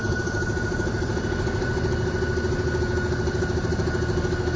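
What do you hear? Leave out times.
Remanufactured 2006 Cummins ISB 5.9L six-cylinder diesel engine running steadily at idle on a test stand, with the even clatter of diesel combustion and a steady high whine over it.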